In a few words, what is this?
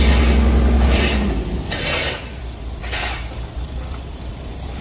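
garbage truck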